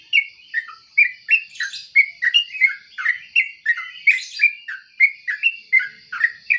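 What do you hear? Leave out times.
Yellow-vented bulbul singing.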